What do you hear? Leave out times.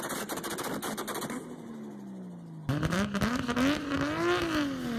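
Car engines revving hard. After a brief gap, one engine revs up and down with a crackle of pops.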